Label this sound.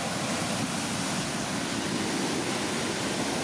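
ocean waves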